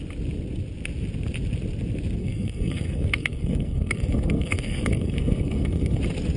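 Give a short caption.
Mountain bike riding fast along a dirt trail, heard through an action camera: heavy wind rumble on the microphone with sharp clicks and rattles over bumps.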